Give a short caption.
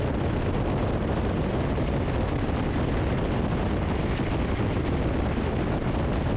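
Three small RC turbine jet engines on a go-kart running on Jet-A, at full throttle for a thrust test.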